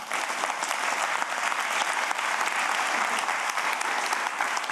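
Audience applauding, a steady clapping that begins right after the talk ends and continues until the end.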